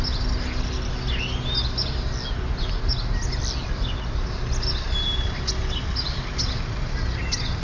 Early Morning Recording / Birds on a Rooftop - Garden President Brussels Hotel
Brussels North
Urban Sonic Environment Pandemic
24 March 2020, 06:43